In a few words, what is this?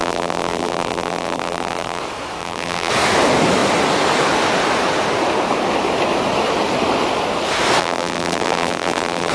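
ocean waves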